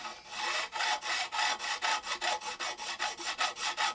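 A metal file rasping along the edge of a guitar fingerboard, dressing the fret ends, in quick regular scrapes about four a second. The ends are nearly filed down, so the file barely touches metal.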